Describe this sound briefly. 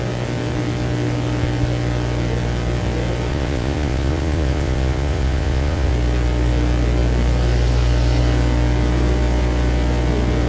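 Steady low electrical hum with a faint even hiss from the hall's sound system: mains hum and room tone with no one talking.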